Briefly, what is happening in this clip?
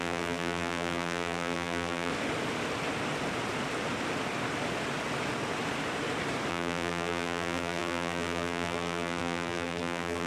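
Small mountain creek cascading over rocks, a steady rushing splash of water.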